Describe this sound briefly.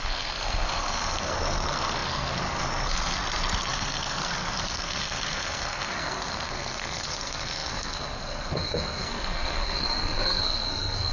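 Insects droning steadily at a high pitch.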